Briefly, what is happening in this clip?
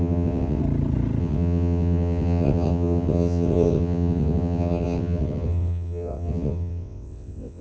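Small dirt bike's engine running at low, steady revs while it is ridden down a rocky trail, with voices over it.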